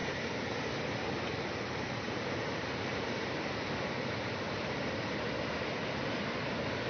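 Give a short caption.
Floodwater of the Ewaso Nyiro River running high and fast in a steady roar, the river in spate after heavy El Niño rains.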